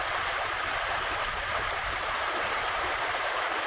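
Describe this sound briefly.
Fast, muddy stream in high water rushing and churning over rocks, a steady loud rush of water.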